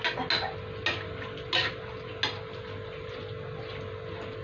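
Metal spatula clinking and scraping against a wok while stirring vegetables, about five sharp clinks in the first two and a half seconds, then quieter. A steady hum runs underneath.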